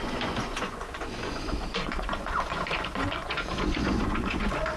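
Chickens pecking and scratching in the coop's straw bedding: a quiet, irregular patter of small ticks and rustles, with one sharper tick about two seconds in.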